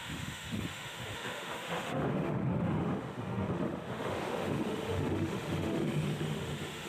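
Heavy rain pouring steadily, with a low rumble that swells about one and a half seconds in and holds.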